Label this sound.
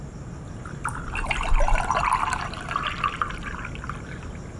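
pouring tea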